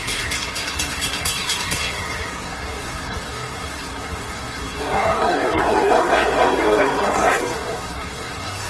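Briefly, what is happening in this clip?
Railroad crossing warning bell ringing rapidly and evenly.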